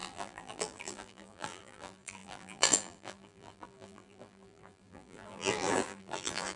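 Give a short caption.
Close-up chewing and mouth noises of someone eating stir-fried angled luffa with egg, with scattered short clicks.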